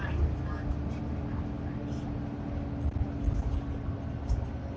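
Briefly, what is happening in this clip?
Inside an Ikarus 435 articulated city bus under way: a steady diesel engine drone and low road rumble, the engine note stepping up and down a few times. Scattered clicks and rattles come from the bus body and fittings, with passengers' voices.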